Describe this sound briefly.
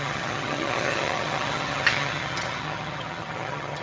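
A steady low mechanical hum.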